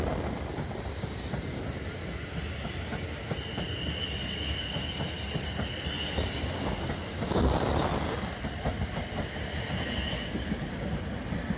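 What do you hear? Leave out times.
Electric multiple-unit trains passing along the platform, mostly a Class 458 Juniper unit, with its wheels squealing in shifting high-pitched tones on the rails.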